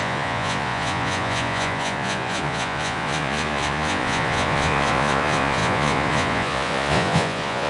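JR Hokkaido KiHa 283 series diesel express train pulling out, its diesel engines running, under the rapid clicking of many camera shutters, several a second. A single sharp knock comes about six and a half seconds in.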